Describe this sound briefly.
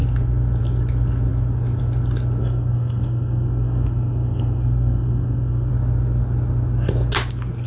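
Bubble gum chewed and blown with dentures: faint wet clicks of the gum.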